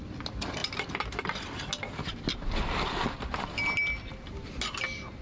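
Light metallic clinks and knocks, with rustling, as a loaded backpack is handled and hung on a tent pole; a few short ringing clinks come about three and a half to four and a half seconds in.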